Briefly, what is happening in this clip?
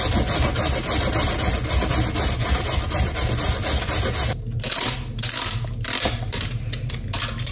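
Cucumber being grated on a stainless-steel box grater.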